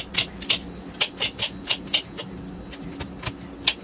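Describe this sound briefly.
Chef's knife chopping a white onion on a wooden cutting board.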